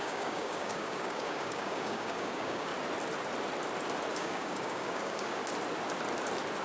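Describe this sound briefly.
Steady gentle rain falling, an even hiss with many small drop ticks throughout.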